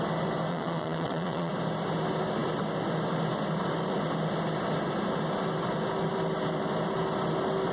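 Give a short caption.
John Deere 3720 compact tractor's three-cylinder diesel engine running steadily under load while it drives a rotary cutter (bush hog) through tall grass, heard from inside the tractor's cab.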